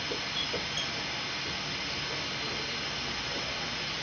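A dry-erase marker writing on a whiteboard, with two short faint squeaks about half a second and a second in, over a steady hiss.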